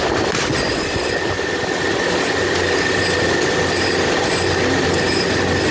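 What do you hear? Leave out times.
Steady hum of workshop machinery running.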